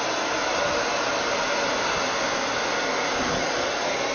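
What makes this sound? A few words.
hair dryer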